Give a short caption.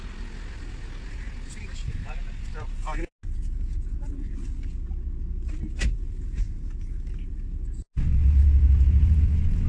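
Steady low rumble of a city bus's engine and tyres heard from inside the moving bus.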